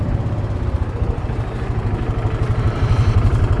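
Kawasaki Mule utility vehicle's engine running as it drives down a rough dirt trail, a fast low throb that grows a little louder near the end.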